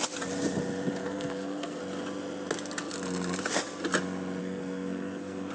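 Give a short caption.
JCB backhoe loader's diesel engine running at a steady pitch while the backhoe arm works, with scattered sharp knocks and cracks from the bucket striking earth and brush.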